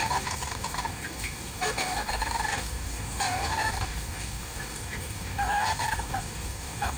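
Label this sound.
bird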